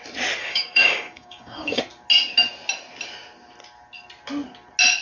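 Metal spoon clinking and scraping against a ceramic soup bowl: a run of sharp clinks at uneven intervals, the loudest about four and a half seconds in.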